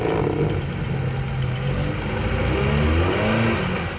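Lada Niva's engine running hard under load as the car struggles through deep mud and water on a winch strap, the revs climbing over the last second or so.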